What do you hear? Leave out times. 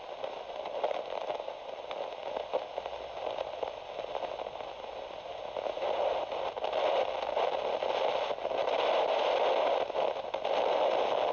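Crackling static hiss on the audio feed.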